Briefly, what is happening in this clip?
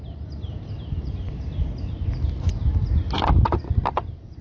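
A serrated steel knife blade cutting and sawing through a block of floral foam.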